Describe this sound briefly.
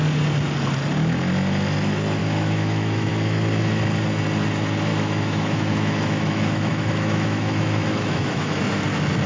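A 50cc moped engine running under way.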